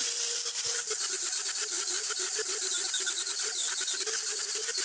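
Angle grinder with an abrasive disc running at full speed with a steady high whine, grinding a small wooden block; from about a second in its pitch wavers as the disc bites into the wood.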